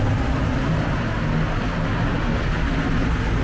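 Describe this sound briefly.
Steady city street traffic noise: cars running along the road beside the pavement, a continuous low rumble with no sudden events.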